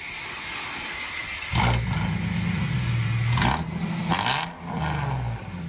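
Infiniti coupe's V6 engine on a loud aftermarket exhaust, idling, then revved hard about two seconds in and held up. It dips briefly and is revved again before falling back to idle near the end.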